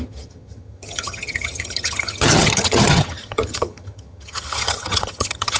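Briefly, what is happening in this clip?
Short rustling and handling sounds of food prep.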